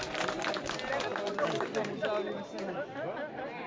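A small group clapping over overlapping chatter; the claps thin out and stop about one and a half seconds in, leaving mixed talking voices.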